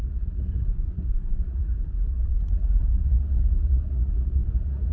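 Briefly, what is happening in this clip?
Car driving slowly in city street traffic.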